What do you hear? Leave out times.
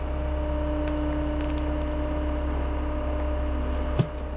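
Road roller's engine running steadily as the steel drum rolls over gravel.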